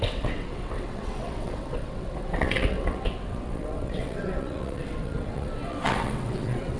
yokohama, city air terminal
At the city air terminal. Entering the building from the bus station side. Some classical kind of background muzak in the basement shop area.
international city scapes - topographic field recordings and social ambiences